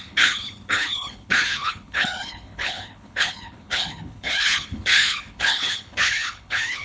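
Puppy squealing and yelping over and over, about two harsh cries a second, as its mother carries it in her mouth.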